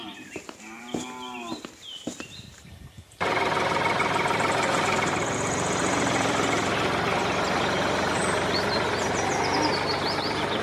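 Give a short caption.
Tractor engine running steadily.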